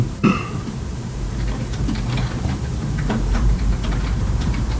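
Computer mouse clicks: two or three sharp clicks within the first half second, then only faint scattered ticks over a low steady hum.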